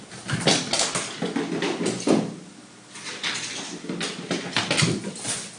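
A cat's paws and claws scrabbling and pattering across a tiled floor as it dashes about, an irregular run of quick scuffs and taps.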